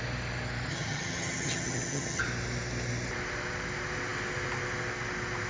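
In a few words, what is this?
angle grinder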